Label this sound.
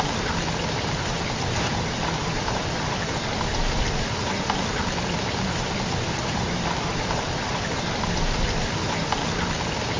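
water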